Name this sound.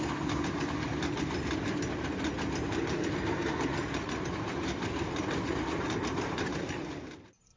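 diesel locomotive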